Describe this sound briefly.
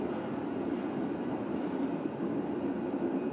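HTM GTL8 articulated tram running along street track: a steady wheel-and-rail rumble that swells as the tram passes.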